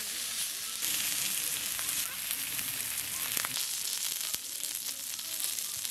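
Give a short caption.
Whole slab of pork belly sizzling in a hot cast-iron pan, its outside searing crisp, with scattered small pops of spitting fat.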